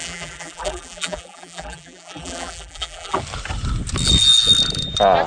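A small fishing boat on the water: uneven low rumbling with scattered knocks against the hull, and a short high steady tone about three and a half seconds in.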